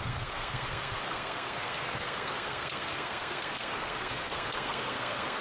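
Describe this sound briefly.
Heavy rain pouring steadily in a severe thunderstorm.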